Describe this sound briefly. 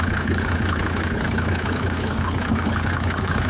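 Mercedes-Benz 300D turbo diesel engine idling steadily, with the even, rapid clatter of a diesel at idle.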